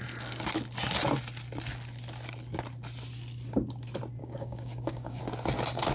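Small cardboard blind box being handled and torn open by hand: scattered crinkling and tearing of thin card, with a few sharp snaps, the loudest about five and a half seconds in.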